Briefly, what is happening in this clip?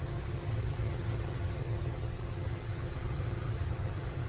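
ESCO PM III 1530 abrasive fast-wire CNC profile saw running steadily as it cuts a dense polyisocyanurate foam block: a constant low hum with a thin high whine over an even hiss.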